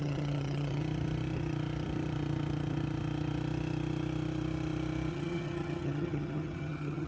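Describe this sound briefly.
A vehicle's engine running steadily while driving, heard from on board.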